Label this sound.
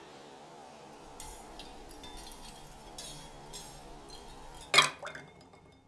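ice in glass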